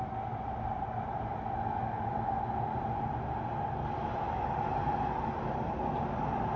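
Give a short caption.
Kawasaki C151 MRT train running in an underground tunnel, heard from on board: continuous rumbling running noise with a sustained high tone that drifts slowly in pitch.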